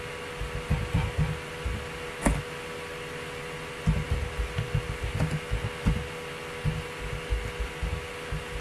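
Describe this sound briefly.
Computer keyboard typing in several short bursts, the keystrokes coming through as dull thumps.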